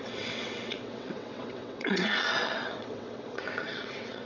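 A woman breathing audibly between bites: a soft exhale, then a louder sigh with a brief voiced, falling tone about two seconds in.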